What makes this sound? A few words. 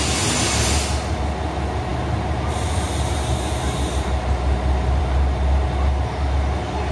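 diesel train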